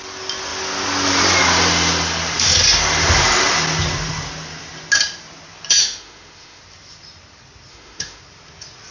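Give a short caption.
Two motor vehicles passing by in turn, each swelling up and fading away.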